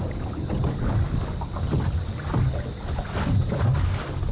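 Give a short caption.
Water slapping irregularly against the hull of a small aluminium boat, with wind buffeting the microphone.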